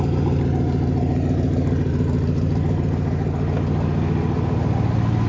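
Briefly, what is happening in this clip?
A 1966 Corvette's 427 big-block V8 running through its side exhaust pipes while the car drives, the engine note rising and falling.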